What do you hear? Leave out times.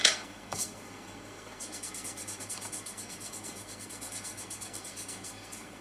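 Pencil and drawing tools rubbing and scratching across paper as a portrait is shaded, over a steady low hum. A few sharp clicks stand out.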